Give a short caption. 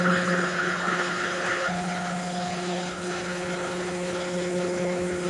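Electric drive and steering motors of a four-wheel independent steering robot platform running as it manoeuvres.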